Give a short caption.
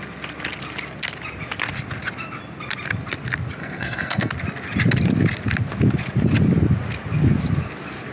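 An old piece of dead bark being tapped and broken apart by hand.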